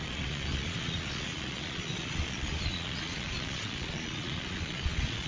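A large flock of grackles flying over: a steady rushing din of many birds, with a few faint chirping calls picking out of it.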